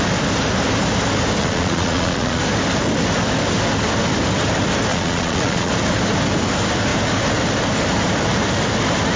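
Steam-driven wheat threshing machine running steadily at work: a loud, dense, unbroken mechanical din that starts abruptly.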